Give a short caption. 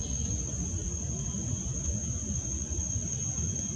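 A steady, high-pitched insect drone, with a fainter broken tone below it and a low rumble underneath. A few faint short chirps come through now and then.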